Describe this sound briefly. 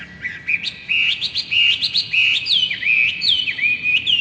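Caged poksay laughingthrush singing: long runs of rapid, repeated downward-sweeping whistled notes, broken by short pauses.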